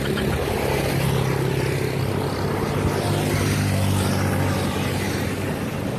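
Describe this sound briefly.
Highway traffic passing.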